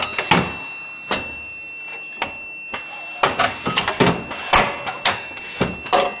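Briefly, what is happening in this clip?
Automated test bench's grippers and slides handling steel steering racks: a run of irregular mechanical clicks and clacks, over a faint steady high tone.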